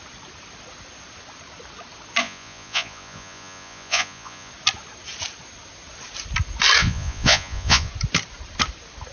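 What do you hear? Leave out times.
A blade cutting into a wooden pole by hand: irregular sharp knocks and cracks of wood, coming in quick clusters separated by pauses.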